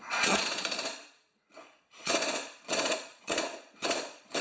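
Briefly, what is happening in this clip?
Air impact wrench hammering in a series of short bursts, tightening the flywheel nut on a Tecumseh lawnmower engine.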